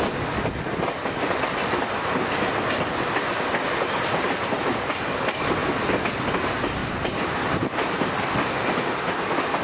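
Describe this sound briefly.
Chepe passenger train running along the track, heard from one of its coaches: a loud, steady rumble and rush of the wheels on the rails, with a few faint clicks now and then.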